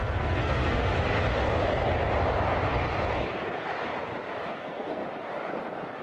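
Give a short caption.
Jet airliner engines at taxi power.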